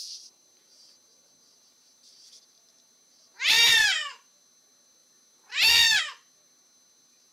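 White cat, born deaf, giving two loud meows about two seconds apart, each rising then falling in pitch; her owners put the loudness down to her deafness, saying she has no volume control. A short, soft rustle comes near the start.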